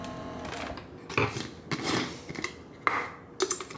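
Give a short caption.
Irregular clicks, knocks and clatter of a coffee maker and a cup being handled and set up for brewing.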